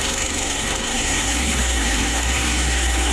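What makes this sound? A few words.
diesel engine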